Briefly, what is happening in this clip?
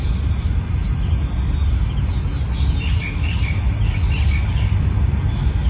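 Outdoor ambience: a steady high-pitched insect drone.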